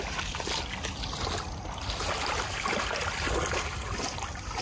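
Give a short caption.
Feet wading and splashing through a shallow stream, with the water trickling around them.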